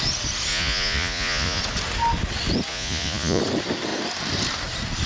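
1/8-scale brushless electric on-road RC cars racing on the track, their motors whining in high pitches that rise and fall as they speed up and slow. A short beep sounds about two seconds in.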